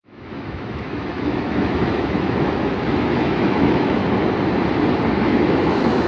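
CPTM series 2000 electric multiple unit running along the platform: a steady noise of motors and wheels on rail. It swells over the first second or two, then holds even.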